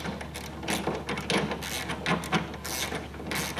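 Hand ratchet clicking in repeated short strokes as it drives a Loctite-coated ARP bolt through a motorcycle footpeg and its clevis mount.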